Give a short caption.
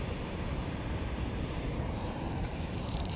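Steady rush of a river's current over rocks and riffles, with wind buffeting the microphone.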